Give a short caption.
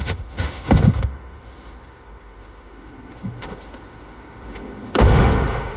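Boot floor panel and trim handled with a quick run of knocks and rustles.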